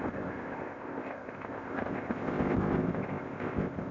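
Wind rushing over the camera's microphone as a skier descends a groomed run, mixed with the hiss of skis on snow; a steady rushing noise that swells a little partway through.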